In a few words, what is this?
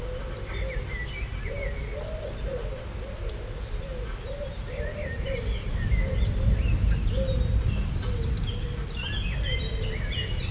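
chirps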